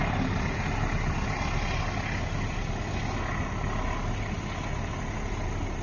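Passenger train rolling on the rails as it moves away, a steady rumble that slowly fades.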